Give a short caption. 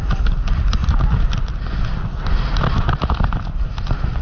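Snowboard riding over chopped-up and packed snow: a steady low rumble of the board running, with many irregular clattering knocks as it chatters over bumps.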